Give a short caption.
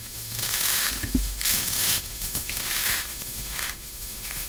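Hands crushing balls of crispy grated soap: crisp crunching and crumbling of the dry soap flakes.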